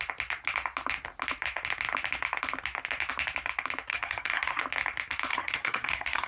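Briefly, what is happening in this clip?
Continuous fast typing on an MCHOSE GX87 tenkeyless mechanical keyboard fitted with 80Retros x HMX FJ400 switches: a dense, even stream of key clacks.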